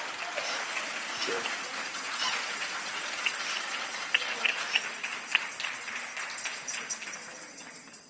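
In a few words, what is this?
applause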